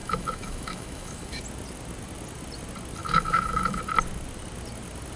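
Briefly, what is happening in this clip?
Blue tits pecking and scrabbling on a wire-cage fat-ball feeder: a few single knocks.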